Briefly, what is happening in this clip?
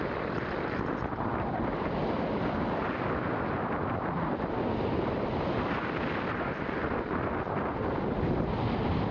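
Rushing wind buffeting the microphone of a camera mounted on a tandem hang glider in flight, a loud, steady, fluttering noise.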